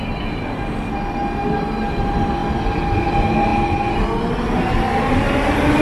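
DSB S-tog suburban electric train pulling into the platform, a whine of several held tones over a rumble of wheels that grows steadily louder as the train nears.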